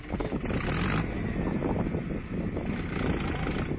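Mahindra Arjun 555 DI tractor's four-cylinder diesel engine running steadily under load as it pulls a seed drill. Two short bursts of hiss come over it, about a second in and near the end.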